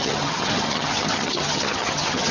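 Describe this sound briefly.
Steady rain falling on a wet street, with many individual drops ticking sharply over an even hiss.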